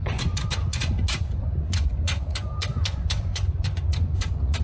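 Steel tie wire being twisted around rebar with pliers: quick, irregular metallic clicks and clinks of wire and tool against the bars, over a steady low rumble.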